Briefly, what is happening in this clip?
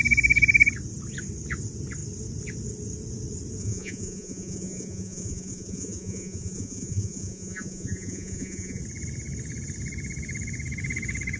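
Steady high chirring of insects.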